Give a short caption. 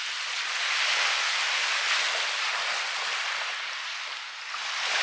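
Small waves breaking and washing up a sandy beach.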